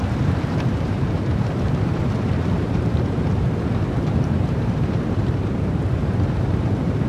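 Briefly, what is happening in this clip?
Steady rain mixed with ocean surf and wind, an even, dense rush heavy in the low end.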